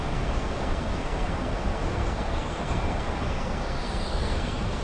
ex Soviet military base, Garnison Vogelsang, forest sounds heard inside former cinema / theater
(SD702, MKH8020)
16 June 2017, 12:25